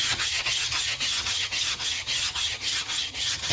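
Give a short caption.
Hand sanding of a rusty metal slicer part with sandpaper on a block, in quick back-and-forth strokes.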